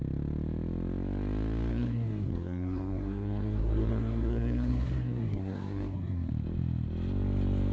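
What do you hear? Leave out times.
Yamaha WR155R's single-cylinder engine through a Norifumi Rocket 4 aftermarket exhaust, riding in traffic. Its note rises and drops again and again as the throttle opens and the gears change.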